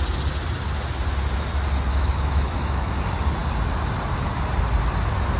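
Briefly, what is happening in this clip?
Outdoor summer ambience: insects chirring steadily over a constant low rumble.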